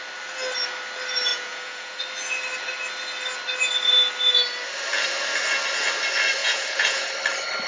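Dremel rotary tool with a sanding drum running at high speed and sanding the wooden bill of a decoy, a steady whine that grows louder and rougher about halfway through.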